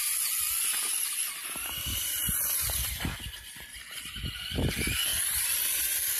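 Traxxas Stampede 2WD RC monster truck's electric motor and drivetrain whining at high pitch as it drives and spins its wheels in snow. The whine swells and fades with the throttle, dipping around the middle and loudest in the last couple of seconds.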